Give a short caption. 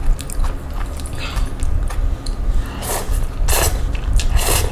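Close-miked chewing of soft noodles, with about six short, loud slurps spread through the stretch as more noodles are drawn into the mouth.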